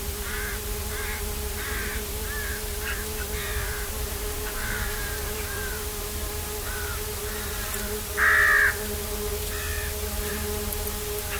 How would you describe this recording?
end of 'soundwalk' with binaurals from end of West Bay path, amusement hall at caravan park, water-gate into harbour from the bridge.